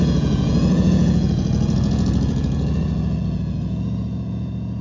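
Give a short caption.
Chevrolet Camaro engines accelerating away one after another.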